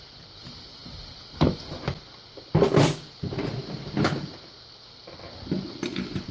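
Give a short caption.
Small metal tools and a lock cylinder being handled: scattered light clicks and taps.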